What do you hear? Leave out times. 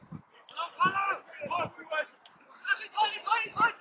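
Distant men's voices shouting calls across an outdoor rugby pitch, in two spells of short shouts with quiet gaps between; no words are clear.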